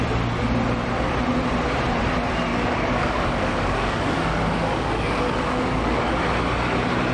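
Double-decker bus driving past and away, its engine running with a steady low drone over street traffic noise.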